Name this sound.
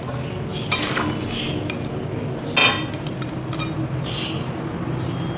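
spatula in wok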